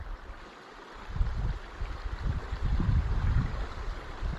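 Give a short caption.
Outdoor ambience.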